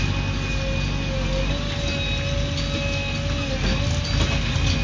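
JCB 3DX backhoe loader's diesel engine running under load while the backhoe digs and dumps soil, a low steady drone with a steady high whine over it. A thump near the end.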